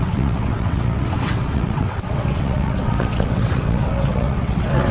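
Stir-fried macaroni and vegetables being tossed in a pan with a silicone spatula: a few short scrapes and clacks over a steady low hum and hiss.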